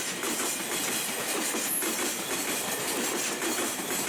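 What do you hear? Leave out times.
Container wagons of a long freight train rolling past close by, their wheels clattering steadily over the rail joints in an unbroken run of clickety-clack.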